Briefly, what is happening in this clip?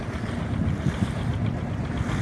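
Wind blowing hard across the microphone and choppy sea water sloshing and splashing around a small boat, with a steady low rumble underneath.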